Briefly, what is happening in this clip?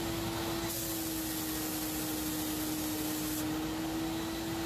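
Graco FinishPro 9.5 HVLP sprayer's turbine running with a steady whine, while the spray gun hisses as it sprays paint.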